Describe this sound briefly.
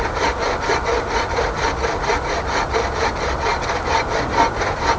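A home-made bow saw cutting through a log in continuous back-and-forth strokes.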